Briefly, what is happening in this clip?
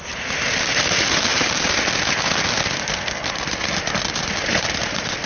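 Small category F1 firework fountain, "Orange Stars" from a Geisha Tornado pyro box, spraying sparks: a steady hiss thick with fine crackling.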